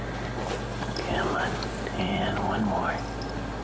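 A person's soft, whispered voice in two short stretches, the first about a second in and the second past the two-second mark.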